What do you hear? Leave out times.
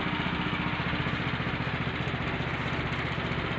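Small engine powering a mini rice mill, running steadily.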